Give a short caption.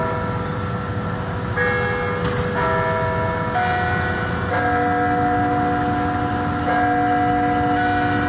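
Peace Tower carillon bells playing a slow tune, each struck note ringing on under the next, over a low background rumble.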